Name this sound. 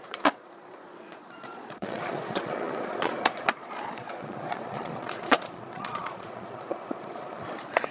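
skateboard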